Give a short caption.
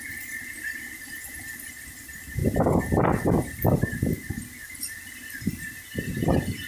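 Heavy rain falling steadily, with a steady high tone running through it. Two clusters of loud, short bursts of noise break in.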